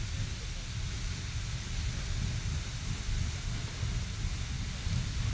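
Riverside Geyser erupting: a steady rushing hiss of water and steam with a constant deep rumble underneath.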